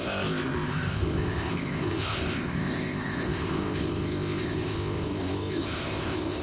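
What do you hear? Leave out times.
A 2006 Honda CRF250R's single-cylinder four-stroke engine under way, revving up and falling back over and over as the throttle is worked.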